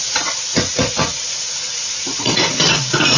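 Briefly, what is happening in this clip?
A spatula knocking and scraping against a frying pan while stir-frying chopped ham, sausage and bacon.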